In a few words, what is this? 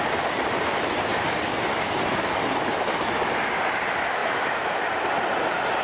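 steam train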